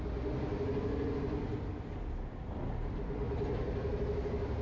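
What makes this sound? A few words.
engine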